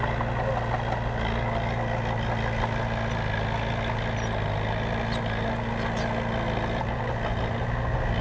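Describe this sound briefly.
Heavy diesel engine of a road-building machine, a bulldozer or truck, running steadily under load.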